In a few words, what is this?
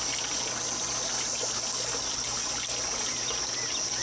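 water trickle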